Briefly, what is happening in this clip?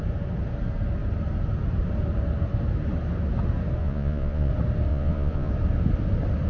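Steady low rumble of city ambience: a constant hum of distant traffic and machinery, with no distinct events standing out.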